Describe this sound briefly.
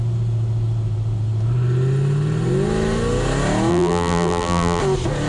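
Camaro SS V8 heard from inside the cabin, running steadily at a cruise.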